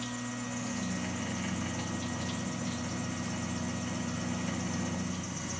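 CNC milling machine spindle running with an end mill cutting a Glock 26 Gen 5 pistol slide under flood coolant: a steady machine hum with held tones, joined by a lower steady tone just after the start.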